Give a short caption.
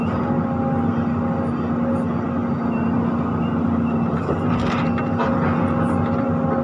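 Volvo EC210 excavator's diesel engine and hydraulics running steadily under load, heard from inside the cab, as the bucket digs into soil and curls up full. A constant hum sits under the engine drone.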